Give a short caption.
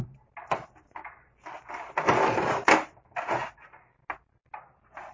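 Gloved hands handling a small plastic electric water pump and its cord on a tabletop: irregular rubbing and scuffing with light knocks and clicks of the plastic casing.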